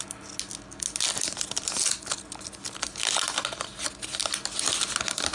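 Foil wrapper of a Pokémon TCG booster pack being torn open and crinkled, then the cards are slid out of it. The sound is a run of sharp, irregular crackles in several bunches.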